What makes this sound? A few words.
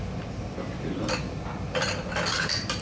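tableware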